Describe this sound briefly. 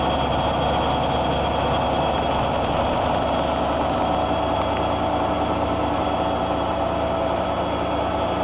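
Hoover A8506 washer-dryer on a spin.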